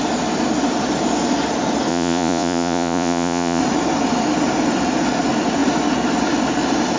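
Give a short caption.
Gravity-feed airbrush spraying paint onto a plastic model car body.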